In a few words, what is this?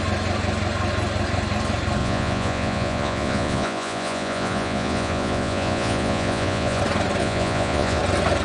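engine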